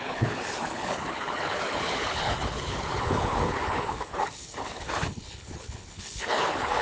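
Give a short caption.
Water from a garden hose running into a plastic kiddie pool, a steady hiss that dips briefly a couple of times.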